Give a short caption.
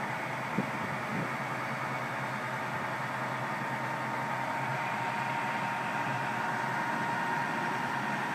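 Wells Wellcutt secondary stone saw's large circular blade cutting through a stone block under water spray: a steady grinding hiss with a faint high whine.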